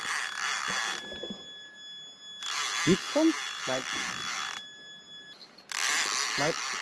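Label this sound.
fishing reel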